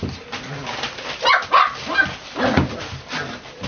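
Cocker spaniel puppies play-fighting, giving a few short, high yips and small barks, loudest and bunched together from about a second and a half to three seconds in.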